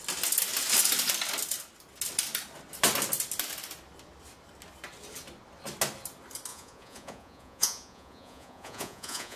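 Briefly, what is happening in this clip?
Aluminium shielding plates and metal chassis parts of a flat-screen TV being handled and pulled free: scattered metallic clicks, clinks and knocks.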